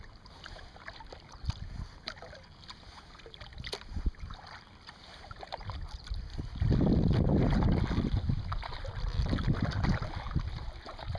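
Kayak on calm water: faint drips and small ticks of water at the hull. About six and a half seconds in, wind starts buffeting the microphone with a loud, uneven low rumble that swells and eases.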